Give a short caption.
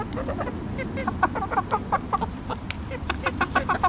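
Hens clucking while they feed.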